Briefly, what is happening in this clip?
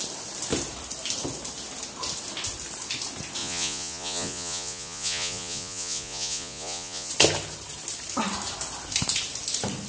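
Footsteps wading through shallow water on a limestone cave floor: a string of irregular splashes.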